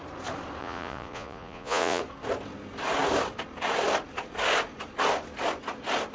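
Notched steel trowel scraping tile adhesive across a concrete floor in repeated strokes, starting about one and a half seconds in and coming faster toward the end.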